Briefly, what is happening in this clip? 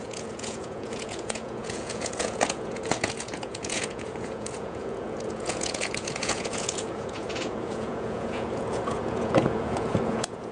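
Plastic wrapping and card packaging crinkling and crumpling as they are handled.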